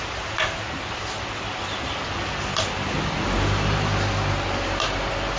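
Three short, sharp clicks and knocks of utensils, about two seconds apart, as green papaya salad is mixed in a clay mortar. A steady low hum comes in a little past halfway.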